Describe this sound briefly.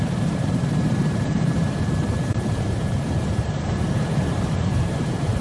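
Helicopter engine and rotor noise heard from on board: a steady low rumble with a thin, steady high whine over it.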